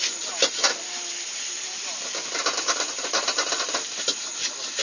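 Rice being stir-fried in a wok over a high gas flame: a steady hiss of the burner and sizzling food. A metal ladle and spatula scrape and clink against the wok, quickly and repeatedly from about two and a half to four and a half seconds in.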